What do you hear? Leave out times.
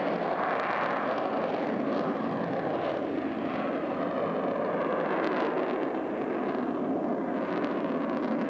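Grumman F-14 Tomcat jet flying past.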